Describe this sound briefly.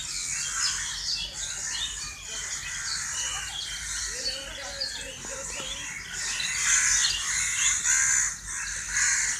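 Many birds chirping and calling at once in a dense, continuous morning chorus, with crow-like calls among them.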